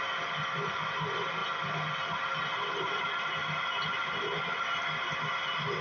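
Coconut oil expeller press running: a steady hum with several high whining tones over an uneven low throbbing.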